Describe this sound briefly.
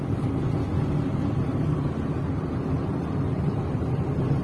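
Car being driven, heard from inside the cabin: a steady low hum of engine and tyres on the road, with a couple of faint clicks.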